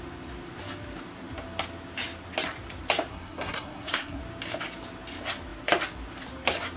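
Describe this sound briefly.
A metal utensil clinking and scraping against a bowl.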